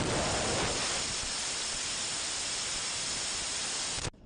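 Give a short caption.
Loud, steady roar on a TVC model rocket's onboard camera: the rocket motor firing and air rushing past in flight.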